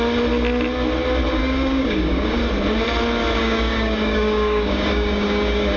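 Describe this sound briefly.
Dirt late model race car's V8 engine running hard at high revs, heard from the onboard camera.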